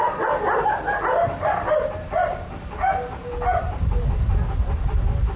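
Dog barking in a quick series of short barks for about four seconds, then stopping, leaving a low rumbling noise.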